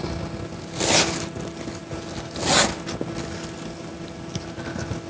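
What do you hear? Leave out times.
Wet gill net being hauled from the water hand over hand and pushed into a woven sack: rustling, scraping and dripping.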